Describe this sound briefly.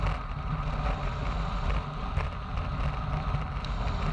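Wind buffeting an action camera's microphone on a fast road-bike descent: a loud, steady low rush.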